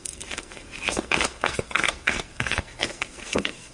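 Tarot deck being shuffled and handled: a quick, irregular run of crisp card snaps and slaps, busiest in the middle.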